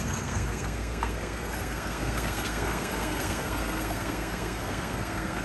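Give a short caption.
Heavy diesel earthmoving machinery running steadily with a deep rumble, and a few light clicks here and there.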